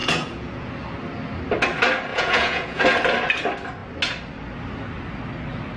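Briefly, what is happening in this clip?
Ice cubes tipped from a bowl into a tall glass, clattering and clinking against the glass in three bursts.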